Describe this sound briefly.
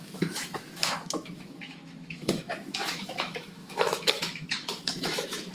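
Sheets of paper rustling, shuffling and being handled on a meeting table, in uneven bursts with small knocks and bumps.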